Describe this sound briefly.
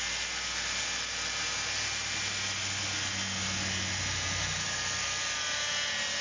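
Angle grinder running steadily with its disc grinding into monkeypod wood, a continuous loud grinding whine.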